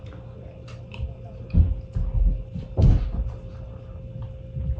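Close-up chewing and mouth sounds of someone eating: a few soft thuds and clicks, with one sharp, louder smack or knock about three seconds in.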